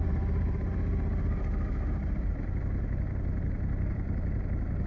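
An engine running steadily with a low, even rumble.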